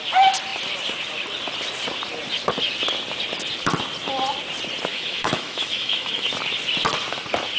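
Volleyball being played: sharp slaps of hands and forearms on the ball, about six of them a second or so apart, with a couple of short shouted calls between players, over a steady high hiss.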